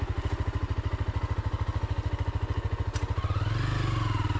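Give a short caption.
Motor vehicle engine running on the move, with a steady low rumble.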